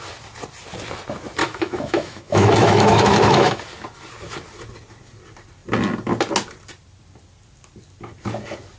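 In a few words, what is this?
sewing machine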